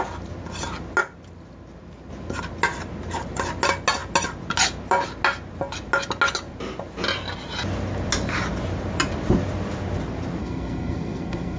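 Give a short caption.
Food being mixed in a stainless steel bowl and scraped into a metal pot: repeated clinks and knocks of metal on metal, coming in clusters.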